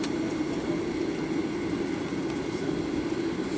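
Steady cabin drone inside a Boeing 737-800 on the ground, its CFM56 engines running at low power, heard from a seat over the wing as a constant low hum.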